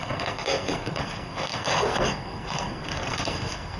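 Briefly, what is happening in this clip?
Unboxed accessories and their packaging being handled: a scattered run of light clicks and short rustles.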